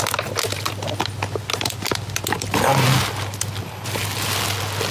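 Clear plastic drink bottle crinkling and clicking in the hand as a person drinks from it: a run of sharp, irregular clicks over the first three and a half seconds, then a soft hiss.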